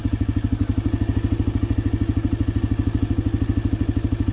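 Honda NX250 Dominator's single-cylinder four-stroke engine idling with a steady, rapid, even beat.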